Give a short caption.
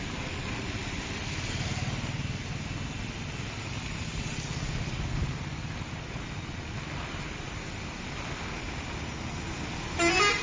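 Road traffic driving through floodwater in heavy rain: a steady wash of tyres splashing and engines running.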